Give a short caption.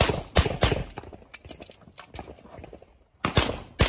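Handgun shots fired in quick pairs and short rapid strings during a practical shooting stage.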